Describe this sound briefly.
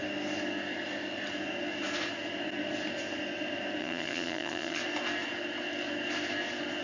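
Washing machine running.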